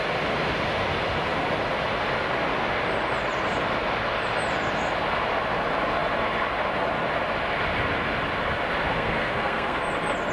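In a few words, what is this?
electric train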